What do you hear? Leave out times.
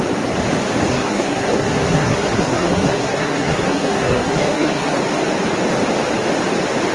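Mississippi River white-water rapids pouring over a rocky ledge: a steady, unbroken rush of water.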